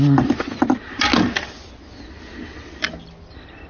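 A hummed 'mm' at the very start, then a few sharp metallic clicks about a second in and a lighter click near three seconds, as a bicycle disc brake caliper is handled and slid onto its mount over the rotor.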